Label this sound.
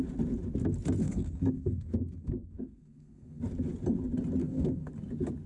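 fishing boat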